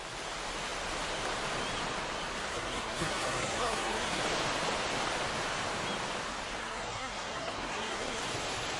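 Ocean surf: waves breaking and washing up on a sandy beach as a steady rushing noise, fading up at the start.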